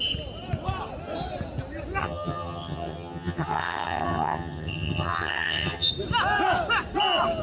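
A jokgu rally: the ball is struck by feet and bounces on the turf with short thuds, while players shout to each other. The loudest part is several shouts in the second half as the point is won.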